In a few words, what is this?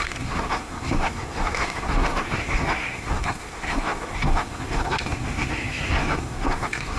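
footsteps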